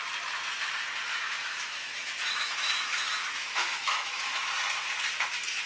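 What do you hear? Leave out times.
Plarail S-03 300 Series Shinkansen Nozomi battery toy train running on plastic track: the steady whirr and rattle of its geared motor and wheels, swelling each time it passes close, with occasional sharp clicks.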